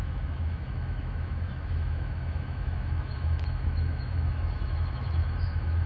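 Diesel freight train running with a steady low rumble and a faint steady mechanical hum above it.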